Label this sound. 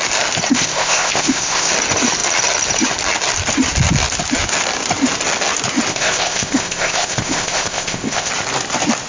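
horse hooves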